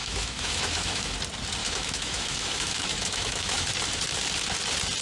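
Heavy rain hitting the windshield and roof of a car driving through a severe thunderstorm, heard from inside the cabin: a steady, dense rush of noise dotted with many sharp drop impacts.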